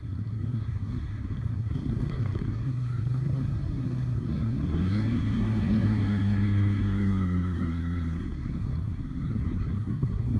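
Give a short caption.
Enduro motorcycle engine heard from the rider's own bike, rising and falling in pitch as the throttle is worked along a trail.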